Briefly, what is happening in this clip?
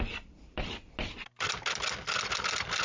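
Chalk scratching on a chalkboard in short, uneven strokes, like handwriting.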